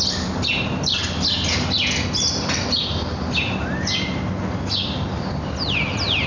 Les Jardins de Carthage - Sidi Daoud, Tunis, Tunisie - Morning birds
birds, dog, rooster
Tunisia